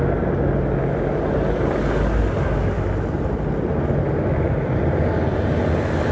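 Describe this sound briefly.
Engines of police escort motorcycles riding toward and past the roadside in a column, over road and traffic noise.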